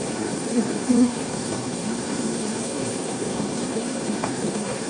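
Steady hiss of background room noise with a faint hum, and a single brief faint sound about a second in; no speech.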